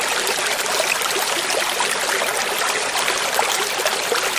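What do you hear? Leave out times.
Running water rushing steadily, an even unbroken wash with no deep rumble.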